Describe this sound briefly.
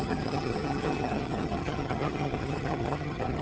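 Motorcycle riding on the road: steady engine and road-and-wind noise.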